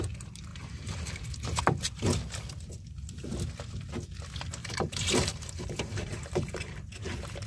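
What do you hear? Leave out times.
A freshwater stingray flapping the edges of its disc against the floor of a boat.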